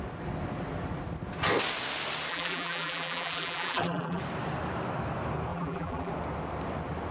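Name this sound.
gatling gun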